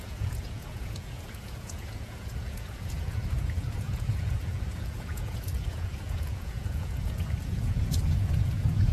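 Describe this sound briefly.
Steady soft rain falling on a rooftop, with scattered drops ticking sharply.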